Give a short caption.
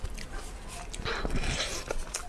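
Close-miked eating sounds: chewing and biting on braised beef bone marrow, with many small, irregular mouth clicks throughout.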